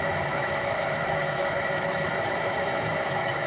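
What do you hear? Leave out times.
Electric potter's wheel motor running with a steady high whine as the wheel head spins.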